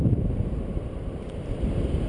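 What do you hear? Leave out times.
Wind rushing over a paraglider pilot's camera microphone in flight: a loud, low rumble that swells and eases.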